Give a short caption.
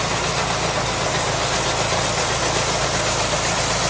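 Diesel engine of a mini crawler rice combine harvester running steadily as the machine cuts and threshes rice, its low engine hum under an even mechanical rushing noise.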